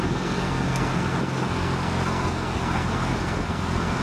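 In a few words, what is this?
motorboat engine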